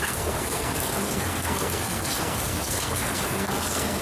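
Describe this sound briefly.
Steady rain: an even hiss with many small, sharp drop ticks.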